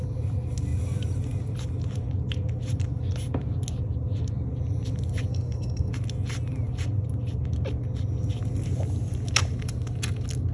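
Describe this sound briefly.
Week-old French bulldog puppies suckling, a run of quick wet smacking and clicking sounds over a steady low hum.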